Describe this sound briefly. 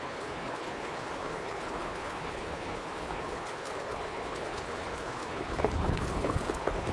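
Steady hiss of a snowstorm, wet snow falling around the microphone.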